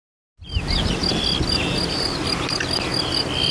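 Summer meadow ambience that cuts in about half a second in: insects chirping in an even, repeating pulse, about three a second, with short falling bird calls over a low background rumble.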